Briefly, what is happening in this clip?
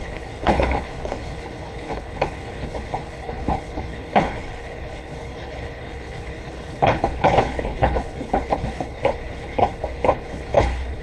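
Irregular metal clinks and knocks, some single and some in quick clusters, as a metal ring is handled and worked into a bore of a milling-machine casting on a steel table, where it keeps catching. A steady hum runs underneath.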